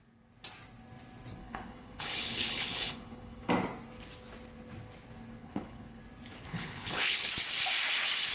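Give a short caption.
Compressed-air blow gun hissing in two blasts to blow a small part clean.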